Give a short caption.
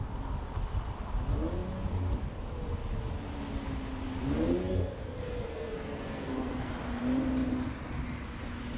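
Car engine climbing mountain hairpins, its revs rising and falling through gear changes and throttle lifts.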